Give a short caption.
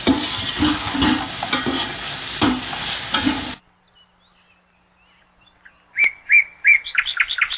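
Onions frying in hot oil in an aluminium pressure cooker, sizzling while a metal spoon stirs and scrapes against the pot.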